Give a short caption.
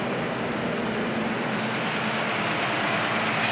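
Heavy wrecker diesel engines running steadily under load while a tanker is pulled upright.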